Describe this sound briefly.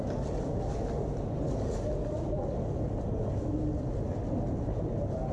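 Steady low rumble of background noise with an indistinct murmur of voices, the ambience of a busy hospital waiting area.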